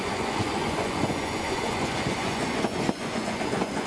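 Narrow-gauge steam locomotive of the Brockenbahn working uphill with its train, a steady run of steam and rail noise.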